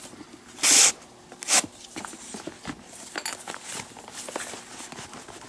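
Leather lace being pulled through the lacing holes of a baseball glove during relacing: a short loud rasping zip about half a second in and a shorter one a second later, amid scattered rustles and clicks of the leather being handled.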